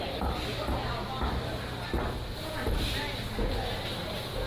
保安市場, Tainan City - Walking in the market
Walking in the market